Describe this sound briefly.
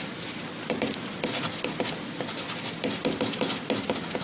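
Pencil writing on graph paper.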